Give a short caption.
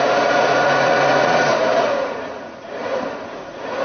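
Power inverter's cooling fan running with a steady, slightly wavering whir.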